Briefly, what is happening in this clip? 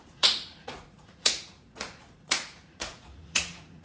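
A child doing jumping jacks barefoot.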